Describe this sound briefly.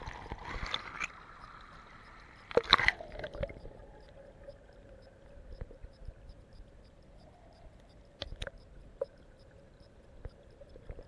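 Stream water heard through a camera submerged in it: muffled gurgling and trickling with a faint steady tone underneath and scattered knocks and clicks.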